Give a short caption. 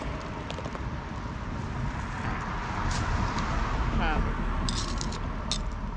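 Metal hand trowel scraping and digging into gritty soil in a cinder-block planting hole.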